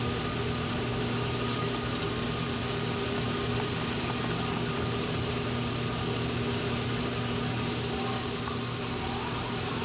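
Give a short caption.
A power grinding wheel running steadily and grinding the fiberglass on a longbow's take-down tenon, with a steady motor hum under the grinding hiss. The hiss briefly grows brighter several times.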